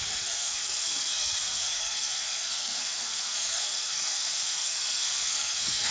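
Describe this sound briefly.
Hunslet saddle tank steam locomotive hissing steam at a standstill.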